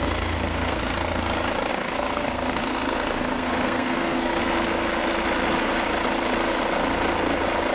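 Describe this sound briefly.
Helicopter running loud and steady: engine whine and rotor noise with a pulsing low thrum from the blades.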